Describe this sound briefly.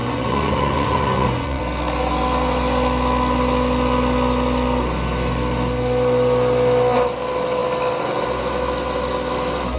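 Small desktop CNC router milling a roughing pass.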